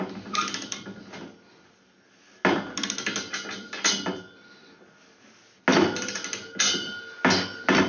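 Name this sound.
ratchet wrench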